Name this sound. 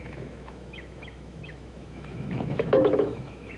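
footsteps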